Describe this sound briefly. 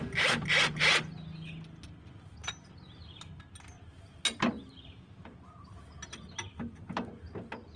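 Cordless impact wrench hammering on the nuts of a propeller-shaft flange, loosening them to take the driveshaft off. It runs in a few short bursts.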